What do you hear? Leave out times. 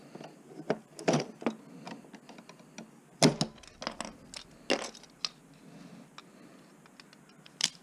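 Screwdriver prying apart a plastic terminal block to free its brass contacts: irregular sharp clicks, taps and snaps of the metal blade against plastic and metal, with a few louder cracks.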